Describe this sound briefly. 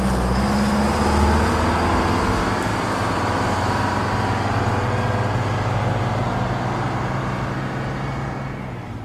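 Vintage diesel bus engine running steadily.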